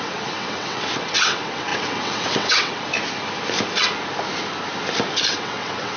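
A long kitchen knife slicing raw beef against a cutting board: a series of short, sharp slicing strokes, roughly one a second, as the block is cut into thin slices.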